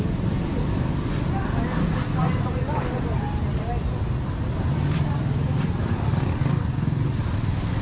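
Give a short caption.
Street traffic: a steady low rumble of vehicle engines as cars drive past, with indistinct voices of people nearby.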